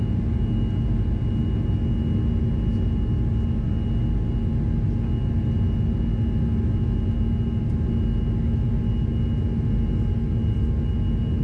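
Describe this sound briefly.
Inside the cabin of a Boeing 737-300 over the wing: the CFM56-3 turbofan engines at climb thrust make a loud, steady rumble with a constant low hum and a faint high whine above it.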